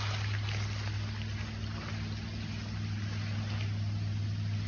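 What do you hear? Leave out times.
A steady low mechanical hum, like heavy machinery or a large engine running, with a few faint crunches of footsteps on crushed shell.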